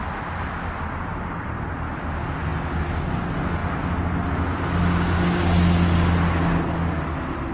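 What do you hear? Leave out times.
Steady road-traffic noise.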